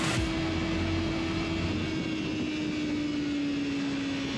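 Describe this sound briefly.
Yamaha R6 sport bike's inline-four, fitted with a Yoshimura exhaust, running at steady high revs under part throttle over a rushing noise. Its pitch sags slowly.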